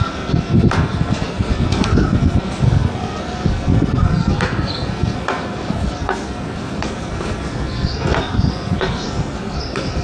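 Sharp, irregular knocks, like chopping, about once a second, over low rumbling and a faint steady whine from the distant Boeing 777-300ER's engines.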